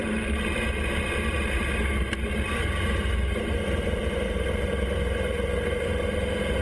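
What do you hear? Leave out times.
Motorcycle engine of a sidecar outfit running at road speed, its note rising and falling gently as the speed changes, over steady wind and road noise.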